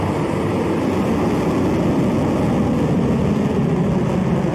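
Rocket engines during launch: a steady, dense rumble as the rocket climbs away from the pad just after liftoff, growing slightly louder.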